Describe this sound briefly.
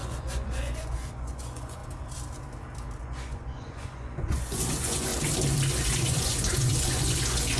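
Kitchen tap running.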